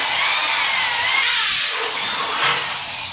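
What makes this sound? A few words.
electric drill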